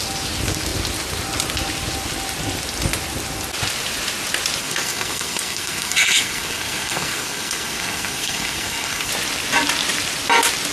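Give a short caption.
Fish frying in oil in a pan over a wood fire.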